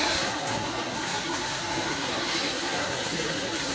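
Steady machine hum with a faint constant tone, unchanging throughout.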